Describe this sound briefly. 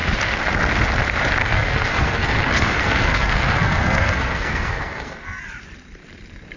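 Wind rushing and buffeting over an action camera's microphone.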